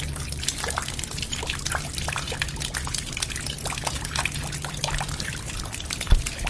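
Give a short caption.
Heavy rain falling steadily, a dense, irregular spatter of individual drops hitting close by.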